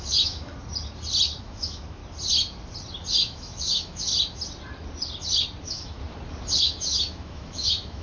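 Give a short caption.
Canaries chirping in short, high calls.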